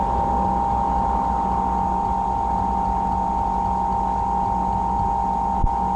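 Steady electrical hum with a high steady whine, picked up on a webcam microphone, and one short low thump just before the end.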